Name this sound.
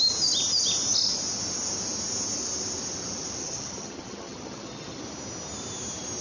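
cicada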